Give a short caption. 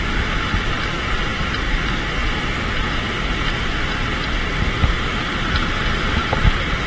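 Steady rush of river water pouring over a low dam.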